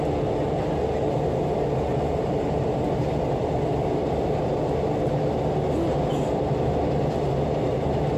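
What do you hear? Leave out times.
Korail RDC diesel railcar running steadily along the line, heard from inside the passenger cabin: a constant low drone of engine and wheel-on-rail running noise.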